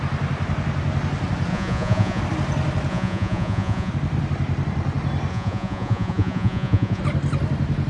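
Sport motorcycle engines idling with a steady, even exhaust pulse. A few light clicks near the end.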